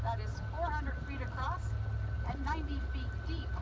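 Tour boat's engine running with a steady low drone, a thin steady high whine over it, while a voice talks in short phrases on top.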